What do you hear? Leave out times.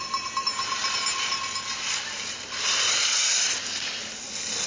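Alpine skis scraping and carving on firm snow through giant slalom turns: two loud hissing scrapes.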